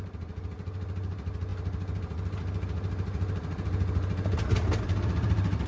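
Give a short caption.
ATV engines idling with a steady low pulse, growing gradually louder.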